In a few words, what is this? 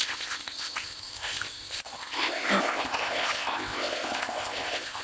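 wading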